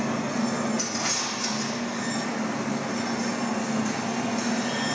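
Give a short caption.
Heavy metal band playing live in a large arena, heard from the stands as a loud, steady, dense wash of sound.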